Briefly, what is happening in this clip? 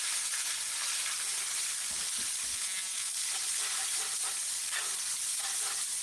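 Rice vermicelli frying in hot oil with garlic in a nonstick frying pan, sizzling steadily while being stirred and tossed with chopsticks. Frequent short, irregular scrapes come from the chopsticks turning the noodles in the pan.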